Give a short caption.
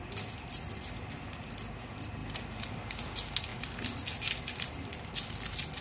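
Foil wrapper of a chicken bouillon cube crinkling and tearing as it is unwrapped.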